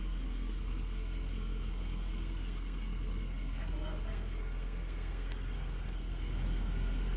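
Pickup truck engine running, a steady low drone heard from inside the cab, growing a little louder about a second before the end.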